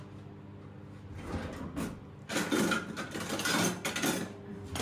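A kitchen drawer sliding open and metal utensils clattering inside it as it is rummaged through, louder in the second half.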